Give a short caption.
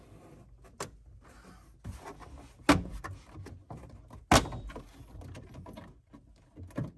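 Plastic interior trim panel being worked loose by hand: a series of sharp snaps, clicks and knocks as its retaining clips are pried.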